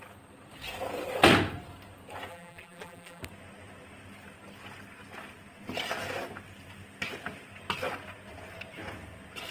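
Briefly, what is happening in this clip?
Spoon stirring and tossing pasta and noodles in an aluminium pot: repeated scrapes and clicks of the spoon on the pot.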